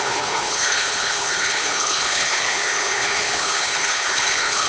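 Belt sander running steadily while a small wooden piece is pressed against the belt and ground down.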